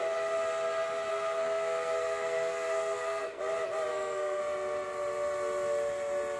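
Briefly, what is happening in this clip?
Steam locomotive's multi-tone chime whistle.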